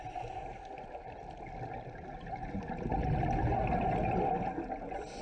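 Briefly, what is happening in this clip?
Scuba diver breathing through a regulator underwater.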